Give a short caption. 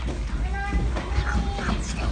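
Several children's voices in short, scattered calls and chatter, with footsteps and shuffling as a group moves about, over a steady low hum.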